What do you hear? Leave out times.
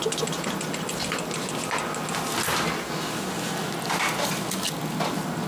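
Kittens' claws scratching and tapping on a cardboard box and a wire crate: scattered light clicks and scratches.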